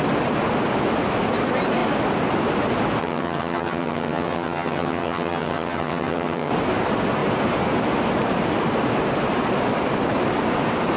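Steady rush of water from a small cascade pouring over sandstone ledges close by, an even, unbroken white-water sound.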